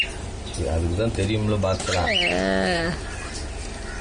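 A cockatiel gives a short, loud, high chirp right at the start.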